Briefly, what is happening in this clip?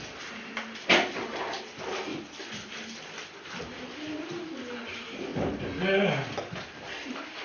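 A man talking in a small room, his voice rising and falling with short pauses.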